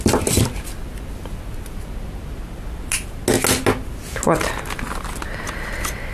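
A few light clicks and crinkles of hands handling candle wicks, small metal wick tabs and their plastic bags, with a short cluster of sharp clicks about three seconds in.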